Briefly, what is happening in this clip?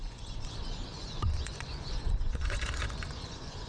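Finches at a wooden bird feeder: faint high chirps and a few sharp clicks and knocks, over a heavy low rumble that surges and falls irregularly.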